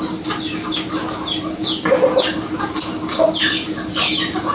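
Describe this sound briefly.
Eating sounds of a man eating rice and goat meat curry by hand.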